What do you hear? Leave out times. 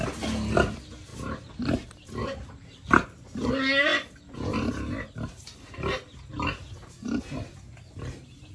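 Domestic pigs in a pen grunting and squealing over and over, short calls with a few drawn-out squeals that rise and fall in pitch.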